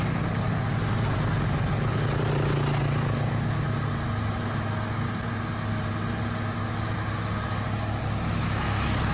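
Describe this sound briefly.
Kobelco hydraulic excavator's diesel engine running steadily with a low hum.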